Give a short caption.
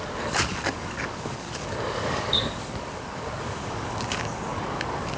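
Plastic wrap rustling and crinkling under gloved hands, with scattered light clicks and taps as a sausage log is handled and seasoned.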